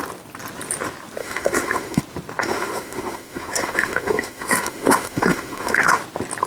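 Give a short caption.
Spatula folding strawberries and chopped walnuts into whipped cream in a glass bowl.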